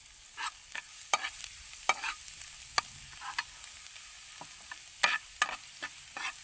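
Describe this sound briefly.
Minced garlic sizzling in hot oil in a frying pan, stirred with a metal spatula that scrapes and taps against the pan many times.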